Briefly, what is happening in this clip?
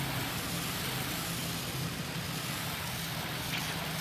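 Pressure washer running: a steady low motor hum under the hiss of the high-pressure water jet blasting grime off a concrete court.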